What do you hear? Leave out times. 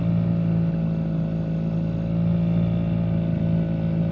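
Diesel engine of a small open boat running at a steady speed while under way on calm water, an even sound that changes little.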